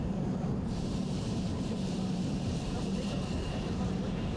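1906 double-decker tram No. 47 running along its track, heard from its roof: a steady rumble with a low hum and a faint higher whine that comes and goes.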